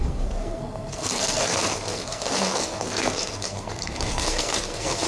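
Clear plastic packets crinkling as they are handled: a dense, crackly rustle that starts about a second in and goes on unevenly.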